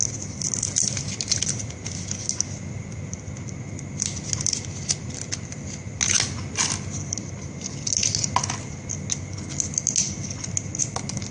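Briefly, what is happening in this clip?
Plastic drinking straws being handled: cut straw pieces click and crinkle against each other and the plastic tub as they are picked up and threaded onto a wire stem, in quick, irregular ticks and rustles.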